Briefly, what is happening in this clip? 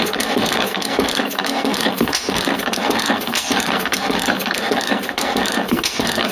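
Antique Schleicher Schumm inverted vertical Otto gas engine running steadily, its valve gear and igniter making a rapid, even mechanical clatter with an occasional louder knock. It is running well.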